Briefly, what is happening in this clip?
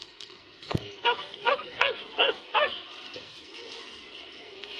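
Short, pitched yelping calls.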